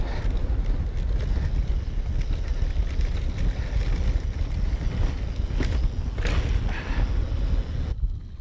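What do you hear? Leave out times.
Mountain bike ridden over rough grass: a steady low rumble of tyres and wind, with frequent rattles and clacks from the bike's chain and frame.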